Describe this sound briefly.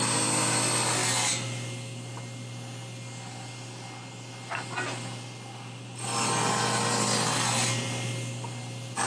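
Table saw running steadily while its blade cuts a groove in a wooden block: two loud cutting passes.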